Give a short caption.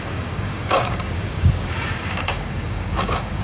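Small hand tool clicking and tapping against the screws and blade disc of a robotic lawnmower's cutting deck as its blades are worked on.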